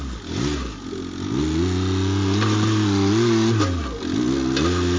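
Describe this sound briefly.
Compact tractor engine running while its front loader pushes and spreads crushed gravel.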